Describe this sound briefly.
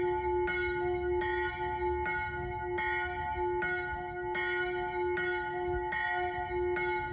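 A single chapel bell ringing in its small roof turret, struck at a steady, even pace, each stroke ringing on into the next.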